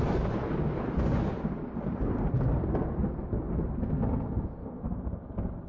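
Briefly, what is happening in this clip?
Thunder.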